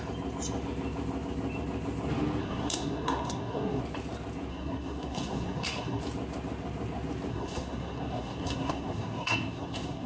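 Dough being kneaded and pressed in a stainless steel plate, with a few sharp clinks and taps against the steel, the loudest about five and a half seconds in and near the end. Under it runs a steady hum, like a fan or appliance motor.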